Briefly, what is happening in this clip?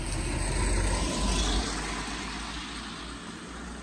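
A vehicle passing by.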